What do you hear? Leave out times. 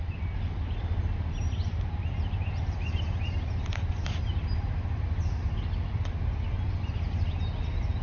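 A low, steady rumble that slowly grows louder, with scattered short bird chirps and a few sharp clicks over it.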